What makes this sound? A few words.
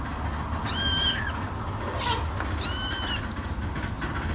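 kitten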